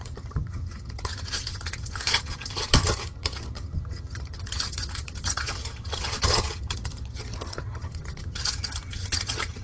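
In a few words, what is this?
foil wrapper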